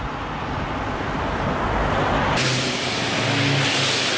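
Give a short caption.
Road traffic noise: the steady rush of cars passing on a road, swelling and fading, broken by several abrupt cuts where the sound is edited.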